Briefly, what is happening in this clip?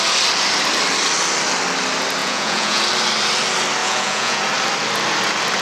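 A field of street stock race cars running laps on a dirt oval, their engines at speed blending into one loud, steady engine noise.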